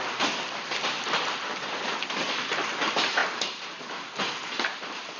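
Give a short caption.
Hailstones pelting the building and the pavement.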